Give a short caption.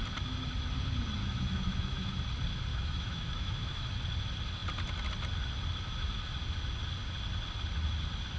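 Steady low hum with a constant thin, high-pitched whine above it.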